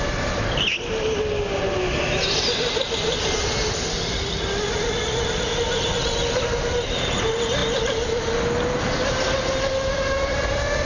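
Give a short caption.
Electric indoor racing kart's motor whining at speed, its pitch sliding up and down as the kart accelerates and slows through the corners.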